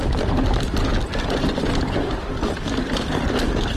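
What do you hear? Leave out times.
Mondraker Superfoxy enduro mountain bike descending a trail at speed: continuous clattering and rattling of the chain, frame and tyres over roots and rocks, with a steady low rumble.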